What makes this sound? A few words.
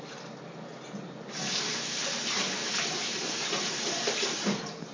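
sink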